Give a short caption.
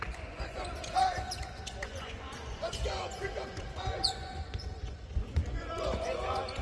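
Basketballs bouncing on a hardwood court during a team practice drill, with shouted voices and echo from the large arena.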